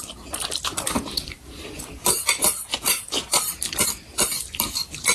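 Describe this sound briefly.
Close-up eating sounds of two people chewing noodles and dumplings.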